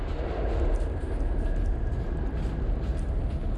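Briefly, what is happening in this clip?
Steady low rumble of city street traffic mixed with wind buffeting the microphone.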